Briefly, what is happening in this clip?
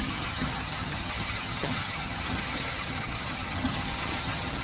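Truck engine idling steadily, with a few faint knocks.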